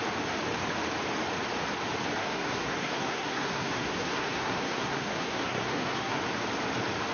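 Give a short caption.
Spring water gushing steadily from a wooden spout and splashing over rocks.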